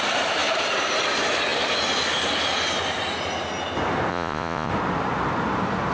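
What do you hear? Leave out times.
SunRail commuter train passing close by: steady rolling noise of wheels on rail.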